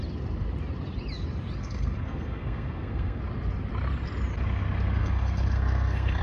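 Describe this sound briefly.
Outdoor ambience: a low, steady rumble with a few faint bird chirps.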